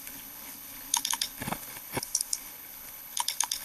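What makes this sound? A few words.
clicks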